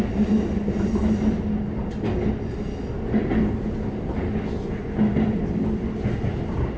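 Keikyu 600 series electric train, heard from inside the car, slowing into a station under its Toyo GTO-VVVF drive: a steady low hum, a faint high whine that stops about a second in, and a few clicks of the wheels over rail joints.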